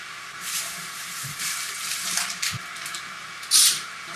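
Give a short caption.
Kitchen handling noises over a steady hiss: several brief rustling bursts.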